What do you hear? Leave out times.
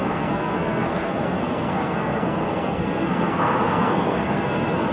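The CFM56-7B jet engines of a Boeing 737-800 on its landing roll, heard from beside the runway as the airliner slows with its spoilers raised.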